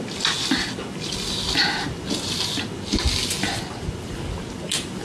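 Soda sipped through a plastic straw from a can: soft sucking and swallowing sounds with a few small clicks.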